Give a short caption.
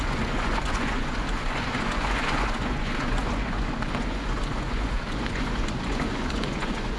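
Steady wind noise on the microphone mixed with tyres rolling over a dirt trail, from a bike ridden at speed.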